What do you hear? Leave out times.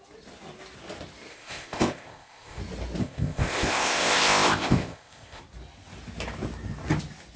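Cloth rustling and swishing as a large fabric sheet is unfolded, shaken out and spread on a floor, with a few soft knocks.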